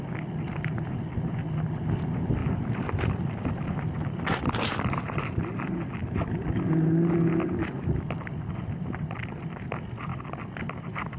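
Bicycle riding on wet asphalt: wind buffeting the microphone and tyres rolling on the pavement, with scattered clicks and rattles. A brief low hum swells about six and a half seconds in.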